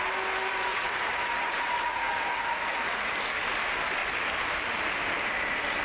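Audience applauding steadily at the end of a gymnastics routine.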